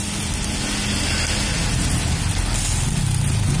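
Chicken sizzling and faintly crackling as it grills over an open wood-charcoal fire, under a low steady hum that grows slightly louder near the end.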